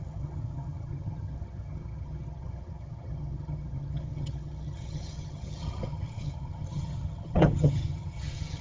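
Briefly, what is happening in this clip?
Low, steady rumble of a car heard from inside its cabin.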